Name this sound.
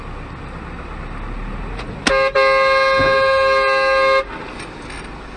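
car crash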